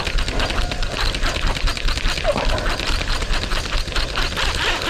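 Baitcasting reel cranked fast with a hooked bass on the line, its gears giving a rapid, even clicking.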